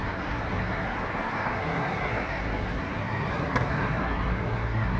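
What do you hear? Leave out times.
Steady city background noise.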